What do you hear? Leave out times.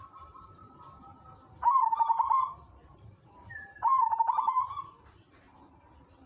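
Zebra dove (perkutut) singing.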